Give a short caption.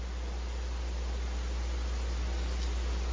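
Steady hiss with a low electrical hum from the microphone and sound system, no speech.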